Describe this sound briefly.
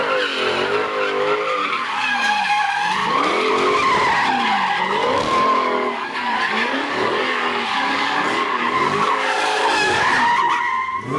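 Cars doing donuts: tires squealing continuously over engines held at high revs.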